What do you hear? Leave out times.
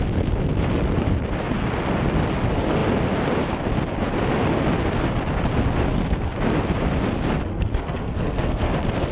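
Loud, steady rush of freefall wind buffeting the microphone of a camera carried in freefall.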